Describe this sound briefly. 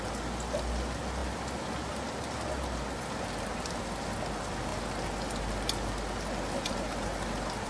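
Steady rain falling on leaves.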